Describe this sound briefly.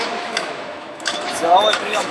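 Ice hockey game sound in an arena: a steady murmur of the crowd over skates and play on the ice.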